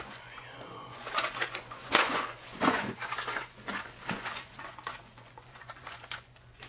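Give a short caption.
Plastic-packaged fishing lures being rummaged through in a cardboard box: irregular clattering, clicking and crinkling of the blister packs and bags as they are shuffled and lifted out.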